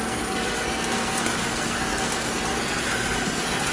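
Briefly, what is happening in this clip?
John Deere 6300 tractor's four-cylinder diesel engine running steadily under load while pulling a ditcher through mud.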